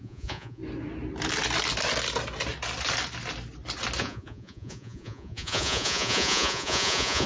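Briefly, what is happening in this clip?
Clear plastic packaging bags rustling and crinkling in several bursts as parts are unwrapped, with light clicks and a few knocks of hard parts being handled.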